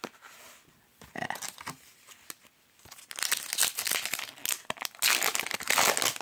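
A Yu-Gi-Oh! booster pack's foil wrapper being torn open and crinkled by hand: a few short rustles, then two louder spells of tearing and crinkling about three and five seconds in.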